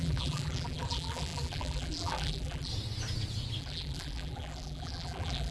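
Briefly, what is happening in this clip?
Red junglefowl clucking, with short calls scattered through, over a steady low rumble.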